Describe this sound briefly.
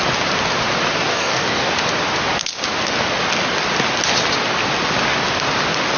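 Campfire of dry conifer sprigs and twigs burning: a steady hiss of flames with sharp crackles and pops scattered through it.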